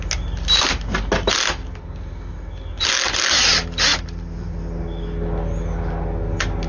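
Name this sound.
cordless drill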